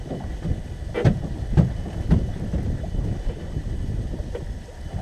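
Wind buffeting the microphone over waves slapping a small boat's hull, with three sharp knocks about half a second apart a little over a second in.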